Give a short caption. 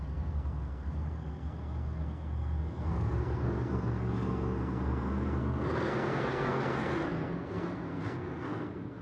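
Monster truck supercharged V8 engines running loud and deep as two trucks race, echoing around an indoor arena.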